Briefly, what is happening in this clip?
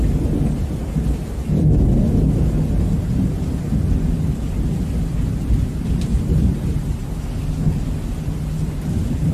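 Heavy rain falling steadily.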